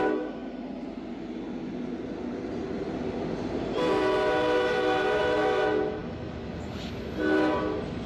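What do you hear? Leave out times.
Norfolk Southern freight locomotive's multi-note air horn sounding the grade-crossing pattern.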